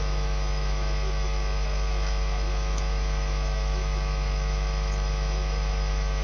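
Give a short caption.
Steady electrical mains hum with a buzzing row of overtones, unchanging throughout.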